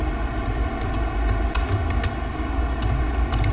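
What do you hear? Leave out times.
Keystrokes on a computer keyboard: irregular clicks of someone typing a word, a few keys at a time with short pauses, over a steady low hum.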